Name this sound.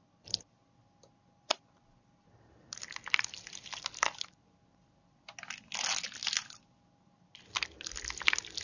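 plastic film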